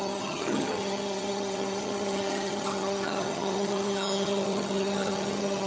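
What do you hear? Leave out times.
Aluminum die casting machine running through its cycle.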